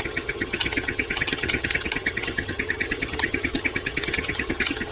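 Small single-acting Taolei pneumatic model piston engine running on low-pressure compressed air: a faint, fast, even rhythm of puffs and clicks, with a steady low hum underneath.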